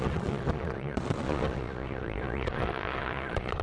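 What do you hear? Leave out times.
Fireworks display: aerial shells bursting in dense, rapid volleys of bangs.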